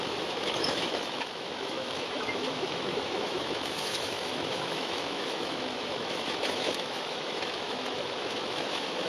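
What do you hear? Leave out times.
Steady running noise of an Alexander Dennis Enviro400 double-decker bus heard from inside the upper deck in motion, with engine and road noise and a few faint rattles. The sound is sped up fourfold.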